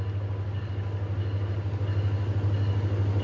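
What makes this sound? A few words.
freight train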